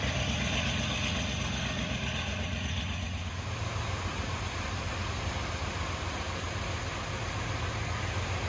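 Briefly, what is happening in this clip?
Heavy freight train rolling by, a steady low rumble of wheels on rail.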